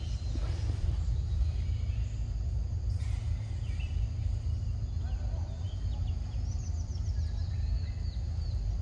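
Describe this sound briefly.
Forest ambience: a steady high insect drone with scattered short chirps, over a low rumble.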